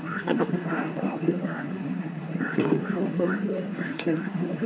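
Many short bird calls, each rising and falling, overlapping one another over the steady low hum of the fishing boat's engine, with three sharp clicks.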